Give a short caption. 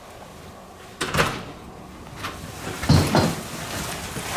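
A house front door being unlocked and opened: a few light clicks.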